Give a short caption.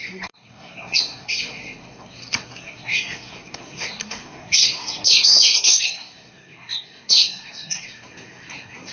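Young Javan myna calling.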